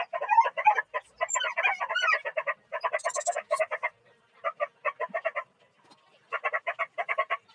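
An animal calling in five runs of rapid repeated notes, about nine a second, each run about a second long with short gaps between.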